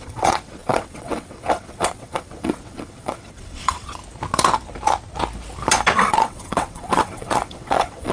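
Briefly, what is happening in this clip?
Dry chalk chunks being bitten and chewed, picked up close by a clip-on microphone.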